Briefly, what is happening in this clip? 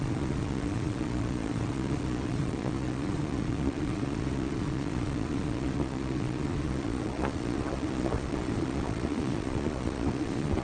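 Small passenger ferry's engine running steadily at cruising speed, a loud even drone heard from on board.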